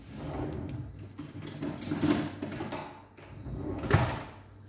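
Off-screen kitchen handling sounds: irregular rustling, sliding and knocking, as of a drawer or container being worked, with louder bursts about two seconds in and about four seconds in.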